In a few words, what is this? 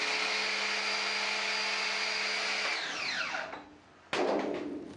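pressure washer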